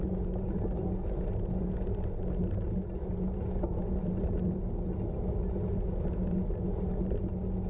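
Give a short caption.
Steady, loud rumble of a cyclocross bike being ridden over rough ground, mixed with wind on the microphone.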